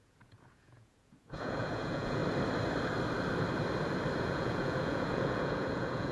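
Hot-air balloon's propane burner firing: after a few faint knocks, a loud steady rushing blast cuts in abruptly about one and a half seconds in and holds on without letting up.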